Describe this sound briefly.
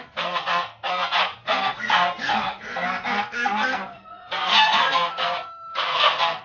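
Domestic geese honking.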